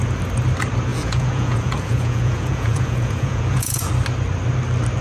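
Torque wrench tightening a transmission solenoid-pack bolt to 71 inch-pounds: a few light ratchet clicks, then one sharp click about four seconds in, over a steady low hum.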